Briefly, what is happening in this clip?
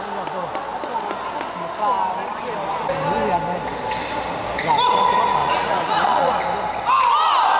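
Badminton doubles rally in a large, echoing sports hall: sharp racket hits on the shuttlecock and players' quick footwork on the court, over a steady bed of voices.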